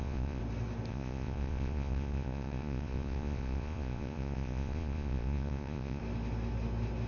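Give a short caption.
Steady low mechanical hum, as from a motor or fan running.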